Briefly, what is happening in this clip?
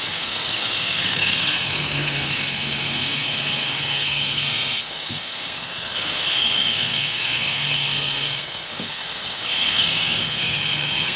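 Corded angle grinder with a cut-off disc cutting through the metal casing of a cylindrical LiFePO4 cell near its positive terminal.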